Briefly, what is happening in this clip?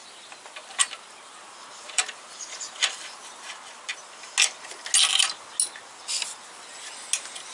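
Hand ratchet clicking in short bursts on bolts at the top of the engine, with small metal clinks of tool and bolts.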